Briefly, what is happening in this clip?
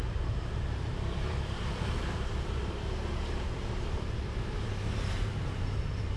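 Steady low rumble of a vehicle on the move, with no break or change.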